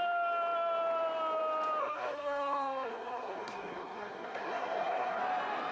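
A man's long, drawn-out chanted call in the sumo ring, the traditional sung announcement of a wrestler's name. One held note sinks slowly in pitch over about three seconds, and a second note is taken up near the end, over a faint murmur of the crowd.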